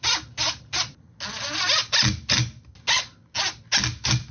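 Gloved hands handling and working parts on a partly reassembled Hitachi NV45AB2 coil roofing nailer: an irregular series of short scrapes and clicks, with a longer rubbing sound about one and a half seconds in.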